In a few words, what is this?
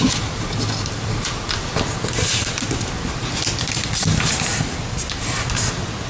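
paper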